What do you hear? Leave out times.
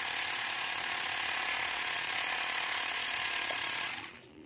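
Handheld cordless electric tire inflator running, a loud steady buzz with a high whine, pumping up an electric scooter's rear tire through its hose.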